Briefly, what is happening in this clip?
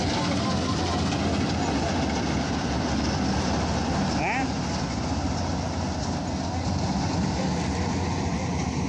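Malkit 997 combine harvester running steadily as it cuts wheat.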